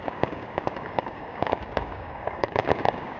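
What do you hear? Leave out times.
Fireworks going off: a long, dense run of rapid firecracker bangs and crackling, with a few faint falling whistles now and then.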